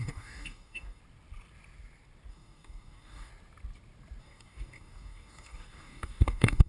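Sea-Doo jet ski idling low on choppy water with a quiet rumble, then a quick cluster of sharp thumps near the end.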